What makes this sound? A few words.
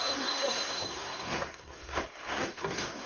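vacuum cleaner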